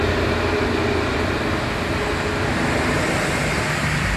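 Steady outdoor background noise: a low rumble with an even hiss over it, like distant traffic.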